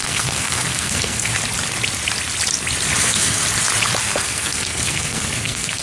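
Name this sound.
melting solid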